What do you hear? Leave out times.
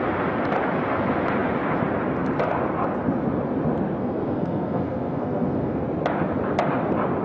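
A high-rise building fully ablaze.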